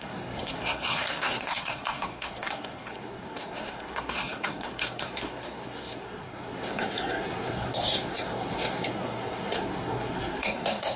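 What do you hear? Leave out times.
Metal spoon clinking and scraping inside a small aluminium pot, in quick irregular strokes as it is stirred, with bursts of clinks coming and going.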